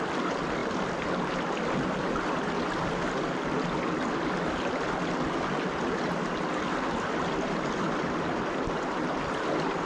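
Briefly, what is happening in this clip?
Brook water running steadily in an even rush.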